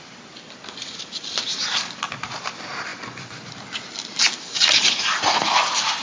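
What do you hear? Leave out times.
Hands handling a paper soft-cover journal and its sewing thread on a cutting mat.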